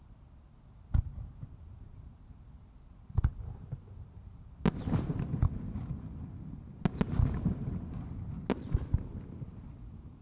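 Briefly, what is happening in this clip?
Aerial firework shells bursting.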